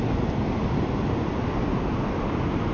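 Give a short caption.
Steady ocean surf washing up a sandy beach, mixed with wind rumbling on the microphone.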